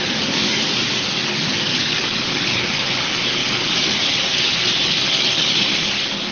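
HO-scale model train, a PIKO electric locomotive hauling red double-deck coaches, running along the track: a steady rushing whir of wheels on rail. It swells as the coaches pass close and drops back about six and a half seconds in, with light clicks over the rails.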